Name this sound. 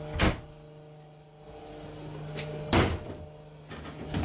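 door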